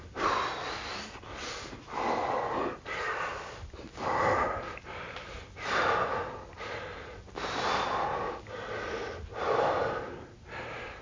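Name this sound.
breathing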